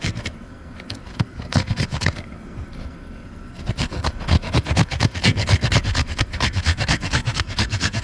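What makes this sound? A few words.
grater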